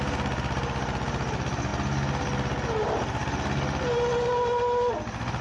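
Diesel tractor engines running hard under load, a rapid even firing beat, as a Mahindra 255 DI with a loaded trolley churns through deep mud with an Eicher tractor alongside. A steady whine sits over the engine beat, breaking off about three seconds in and again just before the end.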